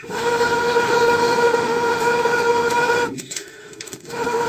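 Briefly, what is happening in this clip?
Someone blowing hard on a wood cooking fire to get it going, in three long blows with short pauses between them. Each blow carries a steady whistling tone over a breathy rush.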